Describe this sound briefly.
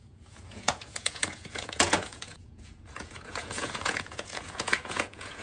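Bursts of crinkling and rustling as a paper coffee bag is handled and ground coffee is scooped into an espresso portafilter.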